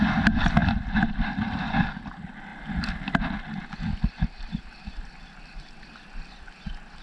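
Wind buffeting the camera microphone over moving water, giving a rough rumble that is strongest in the first two seconds and then eases. A few sharp clicks come through it.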